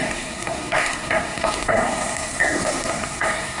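Wooden spatula stirring chopped onions and peas frying in butter in a pan: a soft sizzle under sharp knocks of the spatula against the pan, two to three a second, each ringing briefly.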